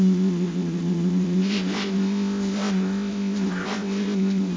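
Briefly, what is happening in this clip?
Steady electrical hum from the floodlights' magnetic high pressure sodium ballasts as the two discharge lamps warm up. It is a deep drone with a few overtones above it, and a few faint clicks come through during it.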